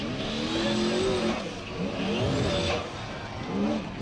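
Formula Offroad buggy's engine revving hard in repeated bursts, its pitch rising and falling several times as the buggy claws up a steep dirt hillclimb with its wheels spinning.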